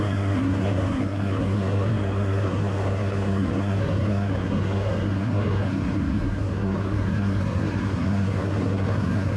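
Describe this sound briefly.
Homemade single-seat micro helicopter in flight: its engine and rotors running steadily with an even, unbroken drone.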